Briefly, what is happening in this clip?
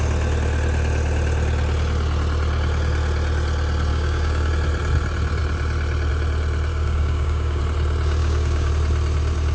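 JCB 210S backhoe loader's diesel engine idling steadily.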